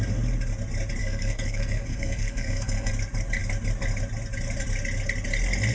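Ford 351 Cleveland V8 of a 1971 Mustang idling through its dual exhaust, a loud, steady low rumble.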